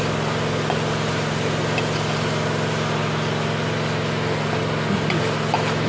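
Steady mechanical hum, with a few light clinks of a metal spoon against dishes while a mixture is stirred, more of them near the end.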